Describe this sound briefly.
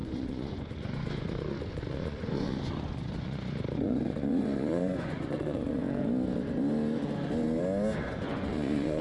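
An engine running steadily, its pitch rising and falling several times as it speeds up and slows down.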